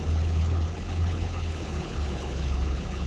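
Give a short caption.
Rain falling on glass, a steady hiss.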